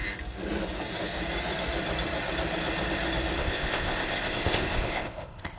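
Domestic electric sewing machine running at a steady speed, stitching the seam around a padded fabric pad; it stops a little past five seconds in, followed by a couple of light clicks.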